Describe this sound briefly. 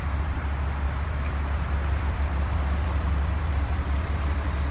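Kenworth flatbed tow truck's diesel engine idling steadily, a low, even hum.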